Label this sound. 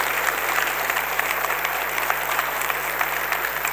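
audience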